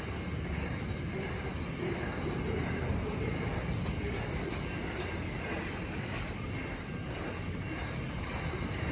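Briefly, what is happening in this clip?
A level crossing warning bell ringing in a steady fast rhythm.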